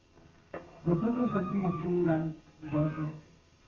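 A man's voice over a microphone, drawn-out and hard to make out, after a single click under a second in.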